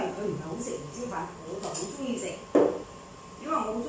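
Talking throughout, with one short, sharp knock about three quarters of the way through.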